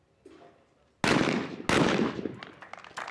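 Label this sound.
shotgun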